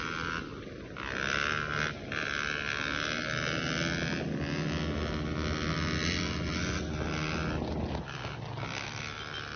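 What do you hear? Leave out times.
Dirt bike engines running hard during a wheelie ride, with wind on the microphone.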